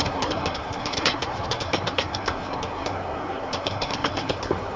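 Small dog pawing at a glass door pane: faint, irregular clicks and taps of claws on the glass, several a second.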